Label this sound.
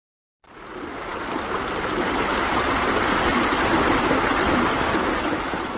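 running water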